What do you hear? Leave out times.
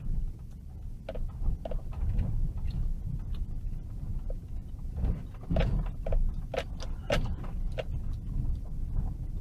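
A vehicle driving slowly over a rough dirt road, heard from inside the cabin: a steady low rumble from the tyres and suspension, with frequent sharp clicks and rattles.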